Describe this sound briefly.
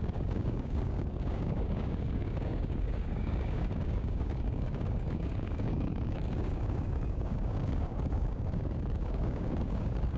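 Steady, loud wind rush buffeting the microphone of an electric scooter ridden at about 85 km/h in traffic, with road and traffic noise under it and no engine note.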